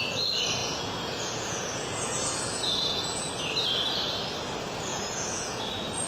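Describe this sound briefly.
Birds chirping on and off over a steady background hiss.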